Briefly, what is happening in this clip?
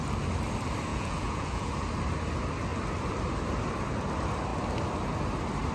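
Road traffic in the rain.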